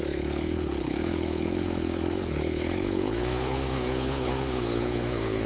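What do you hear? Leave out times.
Dirt bike engine running under way, its revs rising and falling repeatedly as the throttle is worked.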